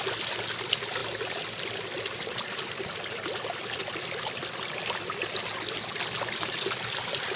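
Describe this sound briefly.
Small creek running steadily: a constant rush of water over a shallow run, with scattered faint ticks.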